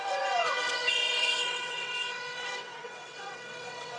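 Car horns honking in celebration of a goal, several steady horn tones held together over a shout. The horns are loudest in the first two and a half seconds and thin out toward the end.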